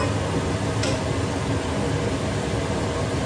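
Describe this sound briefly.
Metal bowl and spoon clinking and scraping against a steel saucepan, in scattered clinks as leftover egg is tipped in and stirred into tomato soup, over a steady low kitchen rumble.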